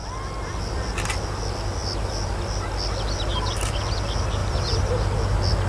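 Crickets trilling in a steady pulsing high chirr over the low rumble of an approaching HŽPP EMD GT22HW-2 diesel locomotive, the rumble growing steadily louder. A few bird chirps come in about midway.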